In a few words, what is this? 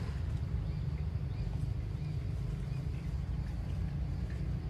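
vehicle engine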